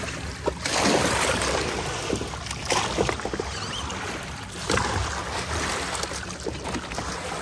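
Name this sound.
canoe paddling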